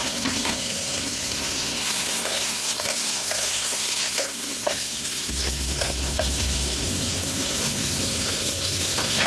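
Mixed mushrooms sizzling in hot oil in a nonstick frying pan as they are stir-fried: a steady hiss with scattered clicks of the spatula against the pan.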